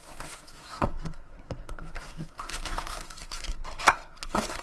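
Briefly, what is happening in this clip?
Hands crinkling and pulling open a silver foil trading-card pack.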